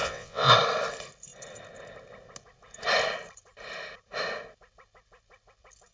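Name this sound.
breathing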